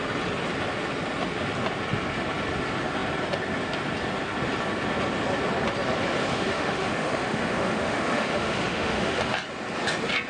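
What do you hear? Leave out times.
Steady roar of the fire under a large black iron kadai of heating oil.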